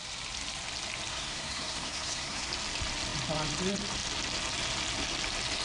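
Milk poured into a hot wok of fish curry, sizzling steadily as it hits the pan, the sizzle building a little as the pour goes on.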